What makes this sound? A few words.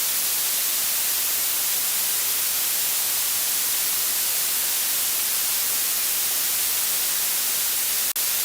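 static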